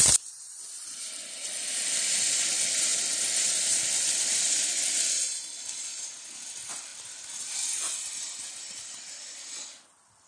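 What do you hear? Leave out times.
Ground firework fountains hissing as they spray sparks.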